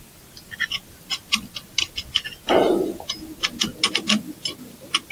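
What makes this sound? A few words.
clutch plates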